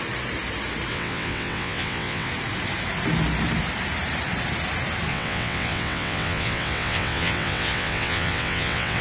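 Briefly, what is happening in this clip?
Steady monsoon rain falling on trees and grass: an even hiss with individual drops clicking through it.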